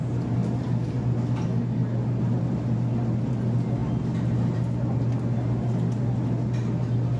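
Restaurant room noise: a steady low hum with a constant murmur underneath, and a few faint clicks of eating and handling food.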